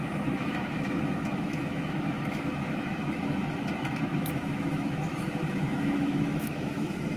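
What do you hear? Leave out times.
LiuGong 922E hydraulic excavator's diesel engine running under working load as the machine digs and moves soil, its note swelling and easing a little with the digging. A few short knocks sound from time to time.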